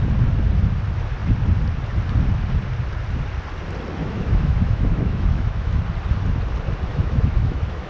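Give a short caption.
Shallow rocky creek water running steadily over stones in a riffle.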